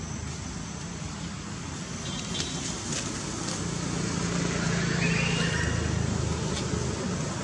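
A steady low engine hum, as of a motor vehicle, over a background hiss, growing louder about halfway through, with a few short high chirps.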